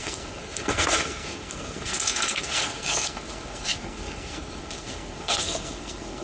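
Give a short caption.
Split firewood and kindling being handled and set down on a foil mat: a scatter of light wooden knocks and rustles.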